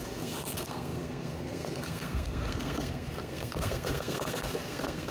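Hands handling a camera's packaging: quiet faint rustling, then a quick run of light clicks and taps about two-thirds of the way in.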